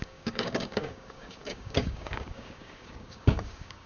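Rustling and small knocks from someone moving through a dark room with a camera in hand, with one sharp thump about three and a half seconds in.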